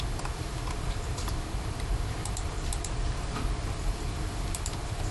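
Scattered clicks of a computer keyboard and mouse, with a small cluster about two and a half seconds in, over a low steady hum.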